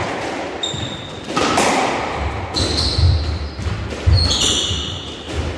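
Squash rally: the ball cracks off the rackets and walls every second or so, each hit echoing around the court. Between the hits, shoes squeak briefly on the wooden floor, and footsteps thud from about two and a half seconds in.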